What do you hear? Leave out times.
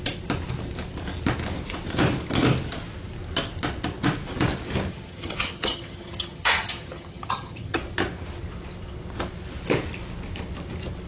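Irregular clicks, taps and knocks of hands handling a wall-mounted refrigeration temperature controller and its metal bracket and wiring while removing it, over a steady low hum.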